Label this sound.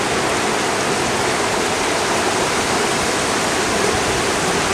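river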